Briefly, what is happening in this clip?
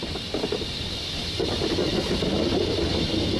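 1943 Davenport steam locomotive heard from its cab while running along the line.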